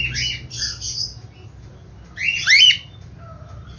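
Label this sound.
cockatiel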